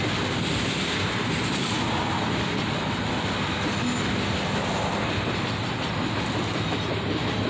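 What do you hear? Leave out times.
Freight train of railway tank cars rolling past, steel wheels running on the rails.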